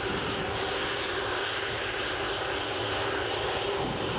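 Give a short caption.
Airbus A330-243F's two Rolls-Royce Trent 700 turbofans idling: a steady whine over a constant rushing noise.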